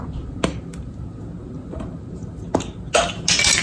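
Metal measuring cup scooping flour from a plastic tub and tipping it into a stainless steel mesh sieve: a faint click about half a second in, then a quick run of light clicks and taps near the end as the cup knocks against the tub and sieve.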